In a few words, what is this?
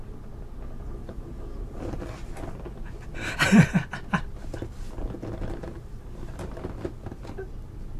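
laughter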